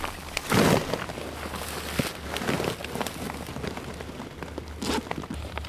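Rustling and knocking of a backpack and gear being handled close to the microphone, in a few short bursts, the loudest about half a second in, over a steady low rumble.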